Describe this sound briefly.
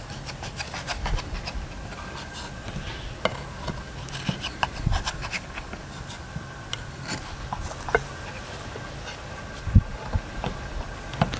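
Knife blade scraping and ticking through thick batter against the bottom of a cast-iron skillet as the batter is scored into pieces, with scattered small clicks.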